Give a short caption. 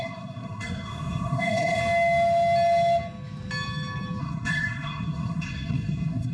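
Steam locomotive whistle blowing over the steady rumble of a train running on rails.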